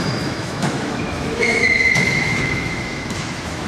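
Indoor football game in a sports hall: a few sharp ball kicks or knocks echo over a noisy hall background. Steady high-pitched squeals sound over them, one near the start and a longer one from about one and a half seconds in.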